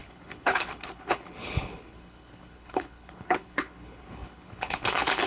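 A deck of tarot cards being shuffled by hand: short scattered bursts of card snaps and flicks, with the longest, densest run about a second before the end.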